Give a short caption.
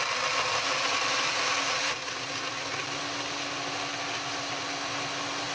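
Nutribullet Baby personal blender running, blending lemon slices, ginger, chia seeds and water.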